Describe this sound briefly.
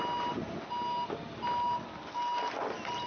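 Komatsu forklift's reversing alarm sounding a steady run of evenly spaced beeps as the forklift backs up, over its engine running. Scattered knocks and rattles are heard throughout.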